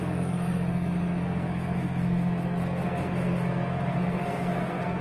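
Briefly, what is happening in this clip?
KiHa 120 diesel railcar pulling away from a station: its engine idles with an even clatter.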